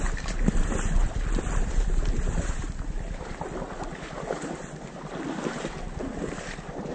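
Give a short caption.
Someone wading through shallow marsh water among dry reeds.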